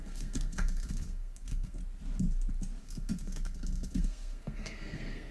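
Computer keyboard being typed on: a quick, irregular run of keystroke clicks as text is entered.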